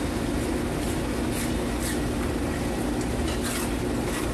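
Knife blade scraping along fish skin and the plastic cutting board as a fillet is skinned: a string of short, sharp scrapes, the loudest near the end, over a steady low hum.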